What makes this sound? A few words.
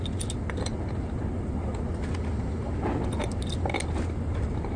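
ratchet wrench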